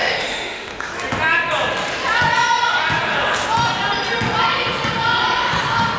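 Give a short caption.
Basketball dribbling and bouncing on a hardwood gym floor, with players' and spectators' voices and calls echoing in the large gym.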